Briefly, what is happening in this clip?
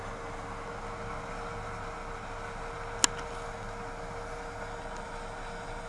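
Steady vehicle engine drone with a constant mid-pitched hum, heard from inside a car. A few sharp clicks cut through it.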